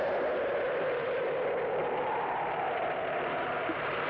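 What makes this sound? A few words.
vehicle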